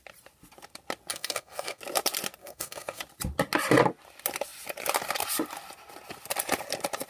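A foil-plastic toy blind bag being torn open and crinkled by hand, with irregular crackling throughout and one louder burst about halfway through.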